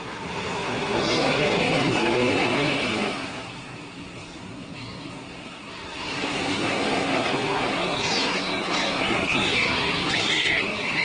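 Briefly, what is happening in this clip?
Outdoor ambience.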